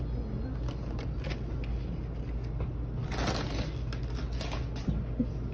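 Gift-wrapping paper crinkling and crackling as it is pulled off a box, with a louder rip of the paper a little past halfway through.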